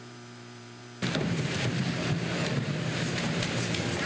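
A choir rising together from wooden pews: about a second in, a sudden loud rumble of shuffling, knocking and rustling that keeps on.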